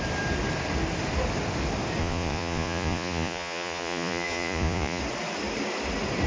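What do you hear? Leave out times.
Mountain stream rushing over boulders and through small rapids: a steady hiss of flowing water, with wind buffeting the microphone as a low rumble.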